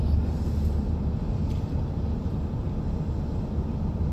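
Steady low rumble of road and engine noise inside the cabin of a car moving at road speed.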